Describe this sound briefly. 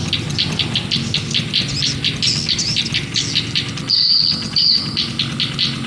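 Swiftlet calls from a swiftlet-house lure sound.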